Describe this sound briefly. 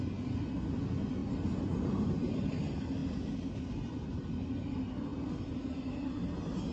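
Union Pacific intermodal freight train's double-stack container cars rolling past at close range: steady, loud noise of steel wheels running on the rails, with no let-up.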